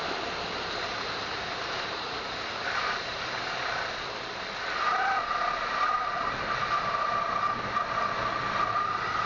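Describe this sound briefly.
Cessna 172N touching down and rolling out: steady wind and engine noise with the engine throttled back. A high steady tone.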